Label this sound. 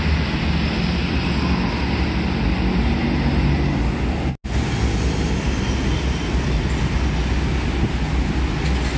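traffic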